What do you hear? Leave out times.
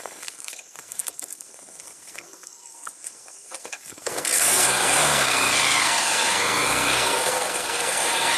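A few quiet clicks and knocks.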